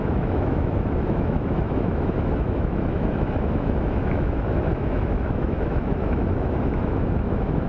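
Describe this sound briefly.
Steady wind rush and road noise on a helmet-mounted microphone with a makeshift wind cover, riding a Honda ST1300 touring motorcycle at a constant cruising speed.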